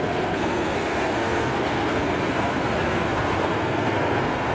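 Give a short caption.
Eurofighter Typhoon's twin EJ200 turbofan engines powering up for takeoff.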